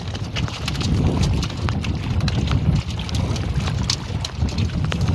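Wind rumbling on the microphone, with irregular light taps and knocks as a freshly caught fish and the fishing line are handled in the boat.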